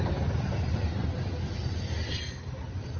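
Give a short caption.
Norfolk Southern freight train cars rolling past close by: a steady heavy rumble with the clatter of wheels over the rail running throughout.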